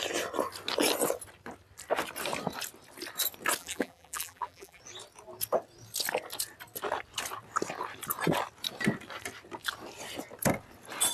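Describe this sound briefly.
Eating sounds of people eating rice and chicken by hand: irregular soft chewing, mouth clicks and smacks, scattered through the whole stretch.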